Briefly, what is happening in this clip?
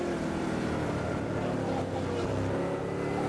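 McLaren M1B's V8 engine heard from the cockpit at racing speed, its pitch climbing under acceleration and dropping back several times with braking and gear changes.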